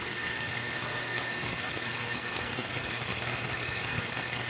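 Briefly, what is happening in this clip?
Steady electrical hum with a thin high whine and hiss from a running homemade Tesla coil and ultrasonic-transducer test rig.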